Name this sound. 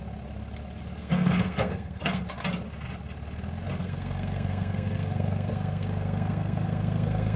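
backhoe loader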